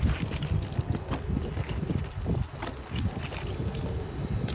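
Wind buffeting the microphone, with scattered knocks and clicks as climbing spurs (gaffs) are kicked into and pulled out of a wooden utility pole and fall-restraint belt hardware clinks on the way down.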